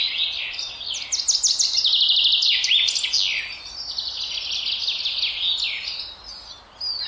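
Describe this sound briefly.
A songbird singing.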